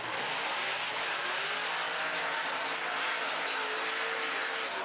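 Drift cars running on track: engines held at high revs, their pitch sliding up and down, over a dense steady hiss of sliding, spinning tyres.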